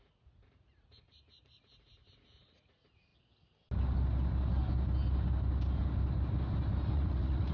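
A faint, quick series of bird chirps. Then, after an abrupt cut about three and a half seconds in, a fishing party boat's engine runs loud and steady.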